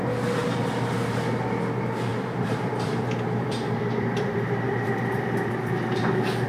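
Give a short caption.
Running noise inside a 485-series electric train car: a steady rumble with a motor and gear whine that falls slowly in pitch as the train slows, and a few faint clicks.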